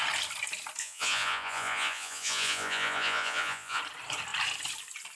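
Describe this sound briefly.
Snails being washed in water.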